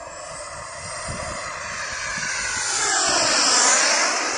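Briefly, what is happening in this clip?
Behotec 180 turbine of a SebArt Avanti S radio-controlled model jet whining on a low flypast.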